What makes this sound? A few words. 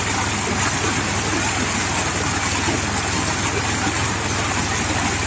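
tractor engine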